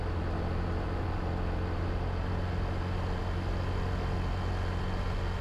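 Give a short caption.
Motor scooter cruising at a steady speed: the small engine running evenly under a constant rush of wind and road noise on the camera's microphone.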